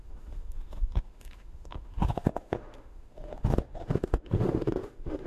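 Close-miked eating of a soft zucchini cookie coated in green powder: biting and chewing, with many sharp clicks and crackling mouth sounds.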